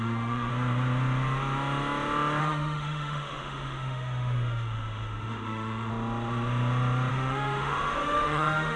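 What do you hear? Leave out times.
Citroën Saxo VTS's 1.6-litre 16-valve four-cylinder engine heard from inside the stripped cabin, on track.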